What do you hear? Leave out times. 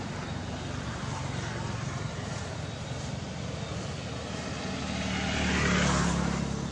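Road traffic going by.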